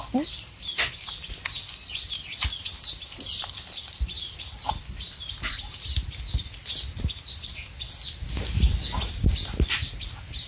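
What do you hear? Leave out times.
Puppies eating from a bowl, with small scattered clicks and knocks, against continuous rapid high-pitched bird chirping.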